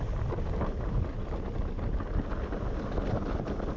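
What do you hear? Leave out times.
Wind buffeting the microphone over the crunch and rattle of mountain bike tyres rolling down a loose, rocky gravel track, with a couple of sharp knocks from stones or the bike.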